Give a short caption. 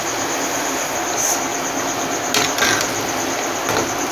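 Oil sizzling steadily as wheat-flour snack discs deep-fry in a metal kadai.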